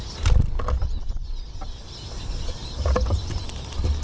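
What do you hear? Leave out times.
Finches at a wooden bird feeder: faint high chirps and a few sharp clicks and knocks, over a heavy low rumble that surges and falls irregularly.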